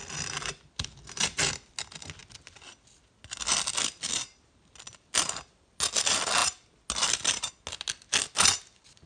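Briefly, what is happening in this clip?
Knife scraping across a slice of toasted sourdough bread, spreading a thin layer of mayonnaise, in a series of short, irregular strokes.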